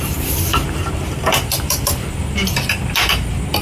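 A utensil clinking and tapping against a metal cooking pot as soup is stirred: a string of sharp clicks, the loudest a little after three seconds in, over a steady low hum.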